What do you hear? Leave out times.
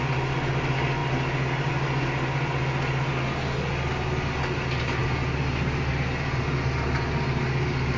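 Kubota M8540 tractor's four-cylinder diesel engine running steadily, heard from the driver's seat.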